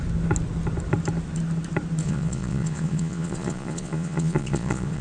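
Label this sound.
engine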